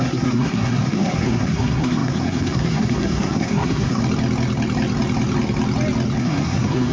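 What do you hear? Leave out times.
Freshly rebuilt Volvo Penta 5.7L GXi-J marine V8 running steadily at a constant speed, with no revving.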